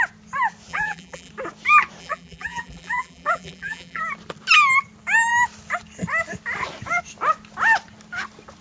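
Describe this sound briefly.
Newborn chocolate Labrador retriever puppy whimpering and squeaking: a few isolated squeaks.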